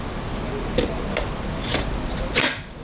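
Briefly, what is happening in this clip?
Light clicks and taps as a homemade cassette player's metal case and parts are handled during disassembly, about six in all.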